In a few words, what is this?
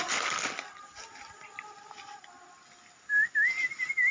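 human whistle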